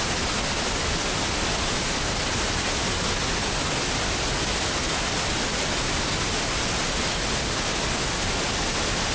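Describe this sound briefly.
Steady pink noise: an even, unchanging hiss spread across all pitches.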